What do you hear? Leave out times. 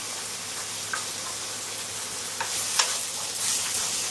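Chopped pipian squash tipped from a bowl into a hot frying pan of sautéed onion, sizzling steadily in the oil.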